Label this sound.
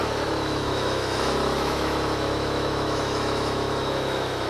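motorcycle engine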